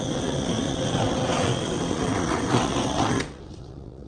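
Small handheld butane torch burning with a steady hiss as its flame is passed over wet acrylic paint to pop air bubbles; the flame is shut off about three and a half seconds in.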